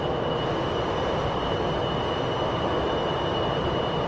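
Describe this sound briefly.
Inside a CSR Zhuzhou light-rail train carriage running between stations: a steady rumble from the wheels and track.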